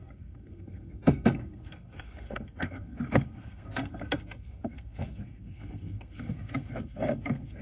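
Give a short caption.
Steel double-spring body-grip trap and its chain being handled and fitted onto a guide stake.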